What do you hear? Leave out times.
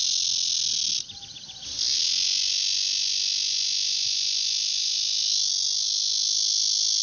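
Cicadas singing: a loud, steady, high-pitched buzz.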